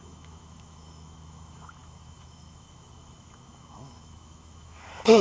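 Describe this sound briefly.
Insects calling in a steady, unbroken high trill.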